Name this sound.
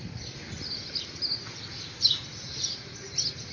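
bird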